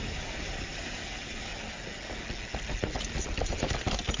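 Mountain bike rolling along a trail: tyres rumbling and wind noise on the microphone, with a quick run of rattling clicks and knocks from the bike over rough ground about three seconds in.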